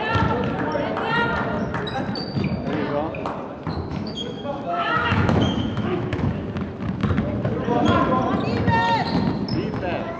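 Indoor basketball game in an echoing gym: a ball bouncing on the court, short high squeaks of sneakers on the floor, and players' voices. A steady high-pitched tone sounds about a second before the end.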